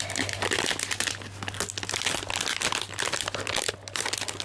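Clear plastic packaging bag with a zip closure being handled and pulled open: irregular crinkling crackles and sharp clicks, with a couple of brief pauses.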